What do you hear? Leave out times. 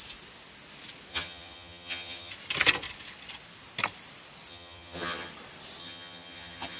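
Forest ambience: a bird calls in quick runs of short falling chirps, broken by two brief rushes of noise.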